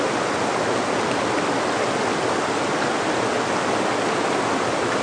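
Mountain stream running over rocks and small cascades: a steady, even rush of water.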